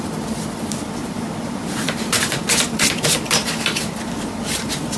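Tarot cards being shuffled by hand: a short burst of crisp card clicks in the middle, with near silence either side.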